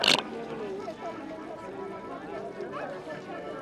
Stare Miasto, Warszawa, Pologne - Fontanna warszawskiej Syrenki
Fontanna warszawskiej Syrenki w Rynek Starego Miasta